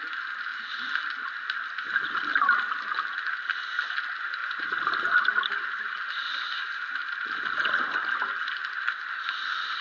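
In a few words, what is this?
scuba bubbles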